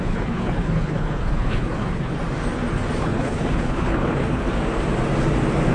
Tunnel cyclable, Duingt, France - Dans le tunnel
A l'intérieur du tunnel de la piste cyclable du lac d'Annecy à Duingt, à l'écoute des pneus, diversité des cyclistes de passage, un mono roue électrique....réverbération de ce tunnel courbe, vestige de l'ancienne ligne de chemin de fer Annecy Ugine de la compagnie PLM.
France métropolitaine, France, 16 August 2022